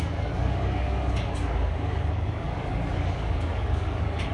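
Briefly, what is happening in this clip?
Volvo B8RLE bus's Volvo D8K320 diesel engine and ZF EcoLife automatic gearbox heard from inside the cabin while driving: a steady low drone that shifts in strength and pitch a few times. Scattered light clicks and rattles sound over it.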